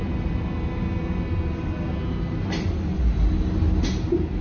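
Berlin U-Bahn F90 three-phase AC train running, a steady low rumble of wheels on track with faint steady motor tones above it. Two sharp knocks come a little under three seconds in and again about four seconds in.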